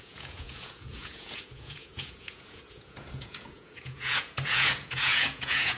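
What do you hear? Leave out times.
A cloth and hand rubbing over freshly glued paper layers to press them flat.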